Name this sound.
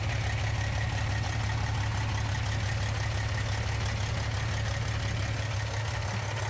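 truck engine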